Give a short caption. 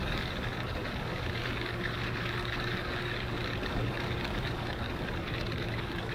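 Benelli Huanglong 600 motorcycle's inline-four engine running at steady revs while riding, over a steady rush of wind and road noise.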